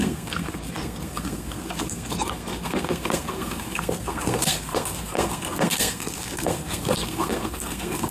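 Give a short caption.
Old English Sheepdog puppy chewing a whole-quail treat.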